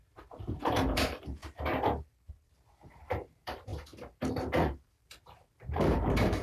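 Several bursts of knocks and bumps, the loudest cluster about five and a half seconds in.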